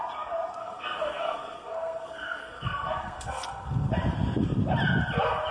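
A pack of rabbit hounds baying in full cry, several voices overlapping, as they run a rabbit. A low rumble of microphone noise joins in from about three to five seconds in.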